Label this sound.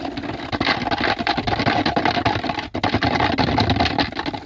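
pouring water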